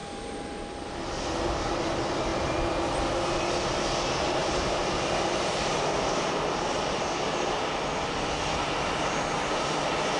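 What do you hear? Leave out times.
Boeing C-40C (737-700) jet's CFM56 turbofan engines running as it taxies, a steady rushing noise with a high whine.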